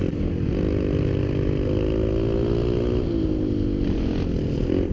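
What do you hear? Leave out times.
Dirt bike engine running under load, its pitch rising and falling again and again with the throttle as the bike is ridden.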